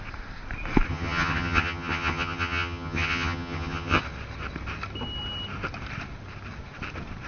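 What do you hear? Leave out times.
Indistinct talking and a few sharp knocks.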